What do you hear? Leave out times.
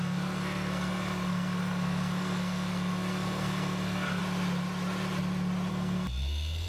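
Honda B20-based four-cylinder engine with Crower 404 camshafts running, first held at a steady speed.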